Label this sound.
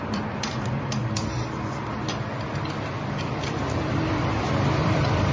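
hex key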